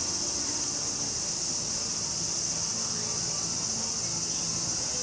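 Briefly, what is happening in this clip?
A steady, high-pitched chorus of insects shrilling without a break.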